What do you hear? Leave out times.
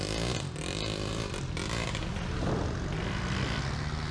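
Off-road 4x4 engines running and revving as the vehicles drive through deep mud, the engine note rising and falling.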